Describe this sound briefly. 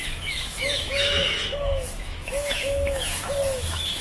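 Birdsong: one bird repeats short, low hooting notes, mostly in groups of three.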